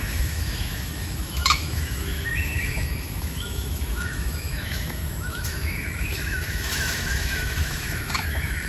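Forest ambience: scattered short, high chirping calls over a steady low rumble, with a sharp click about one and a half seconds in.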